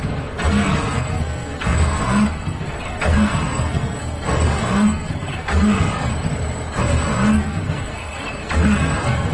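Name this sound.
robot arm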